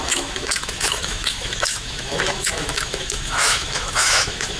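Close-miked eating sounds: wet mouth clicks and lip smacks of chewing, with two short hissing slurps a little past the middle as leafy greens are sucked in from chopsticks.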